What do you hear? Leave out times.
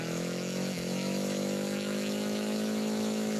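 A radio-controlled aerobatic model plane's engine runs just after being started with a hand-held electric starter, its pitch sweeping up and down as the throttle is worked.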